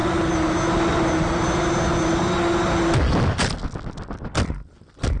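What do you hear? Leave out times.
ZMR-250 FPV quadcopter's motors and propellers whining at a steady pitch, heard from its onboard camera.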